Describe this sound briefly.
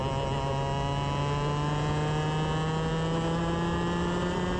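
125cc two-stroke TaG kart engine at racing revs.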